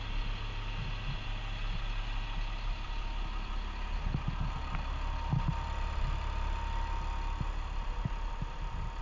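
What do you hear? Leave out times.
Caterpillar 950H wheel loader's diesel engine idling steadily, a low rumble with a hum over it and a few light clicks here and there.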